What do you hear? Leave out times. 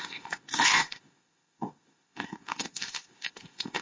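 A thin plastic card sleeve and a rigid plastic toploader being handled: a short rustle.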